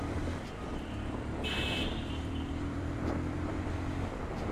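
Motorcycle engine running steadily at cruising pace, with road and traffic noise around it. About one and a half seconds in there is a short, high beep.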